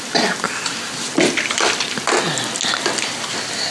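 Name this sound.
cough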